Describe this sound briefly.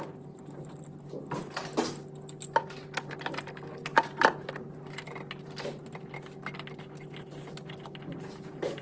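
Scattered clicks, taps and knocks of an air intake pipe and its silicone couplers being handled and fitted in an engine bay.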